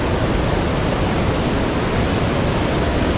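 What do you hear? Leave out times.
Niagara River rapids rushing, a steady, unbroken rush of white water.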